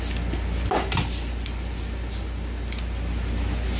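A metal spoon and a pot clinking against a glass mixing bowl as rice and vegetables are stirred together: a sharp clink about a second in, a second one just after, then a few lighter taps.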